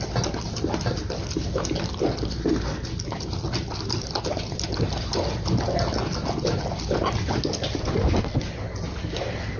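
Black-and-tan Jindo mix dog eating soft rice-and-carrot food from a stainless steel bowl: a fast run of wet smacking and chewing sounds with clicks in the bowl, thinning out near the end.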